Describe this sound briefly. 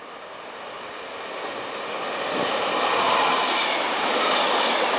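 FS ETR 470 Cisalpino tilting electric train running past along the platform.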